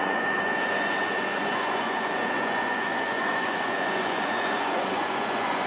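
Hokuriku Shinkansen train standing at the platform, its on-board equipment giving a loud, steady whirring hiss with a steady high whine above it.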